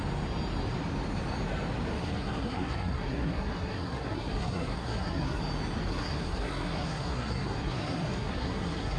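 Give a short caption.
Steady, distant low rumble of a Boeing 777-300ER's GE90 jet engines on final approach, with a faint high wavering whine above it.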